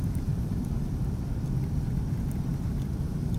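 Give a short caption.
Cabin noise of a Finnair Airbus A330 rolling on the ground after landing: a steady low rumble of engines and airframe.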